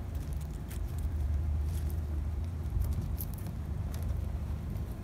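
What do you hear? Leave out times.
Tortoise plodding across loose gravel: faint, scattered crunches and clicks of small stones shifting under its feet, over a low steady rumble.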